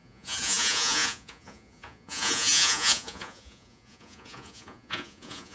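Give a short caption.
Sharpened Japanese nakiri knife blades slicing through a sheet of paper in a sharpness test.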